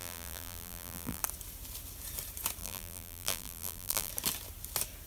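A deck of tarot cards handled and shuffled by hand: faint, irregular soft clicks and rustles of card against card.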